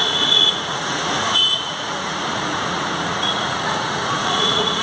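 Steady mechanical din of a running escalator mixed with road traffic noise, with faint high whines coming and going.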